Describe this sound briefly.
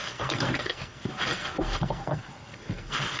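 Packaging being handled: rustling that comes and goes, with scattered light clicks and taps.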